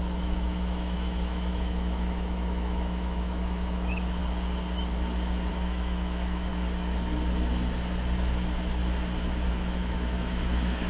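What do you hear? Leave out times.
Steady low hum made of several fixed tones under an even hiss, unchanging throughout, with a few faint, short, high chirps.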